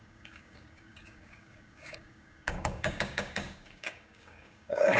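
A quick run of about seven sharp clicking taps from a kitchen utensil as tomato paste is added to the pot, then a louder, noisier burst near the end.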